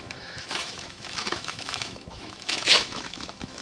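Fabric-covered folding panels of a collapsible photography lightbox being unfolded, rustling and crinkling, with a louder rustle about three seconds in.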